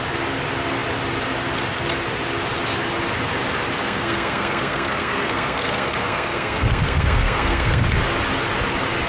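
Scissors snipping through cross-stitch fabric as it is trimmed to size: a scattered string of short, sharp snips over a faint steady hum, with a few low thumps near the end.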